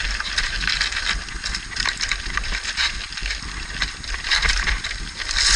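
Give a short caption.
Mountain bike clattering down a rocky, gravelly trail.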